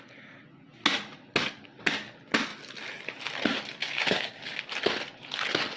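Rough handling of a white plastic mailer package: four sharp smacks about half a second apart, then a run of crinkling, rustling bursts as it is shaken and crushed about.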